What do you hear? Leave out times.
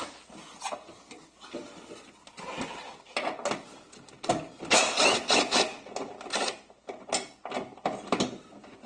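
Screws holding the rear seat base being backed out with a tool.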